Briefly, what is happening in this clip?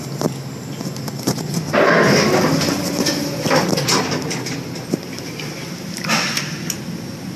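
Elevator cab sounds.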